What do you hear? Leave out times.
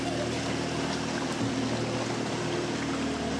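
A GRP cruiser's engine running steadily at cruising speed, heard inside a brick-lined canal tunnel.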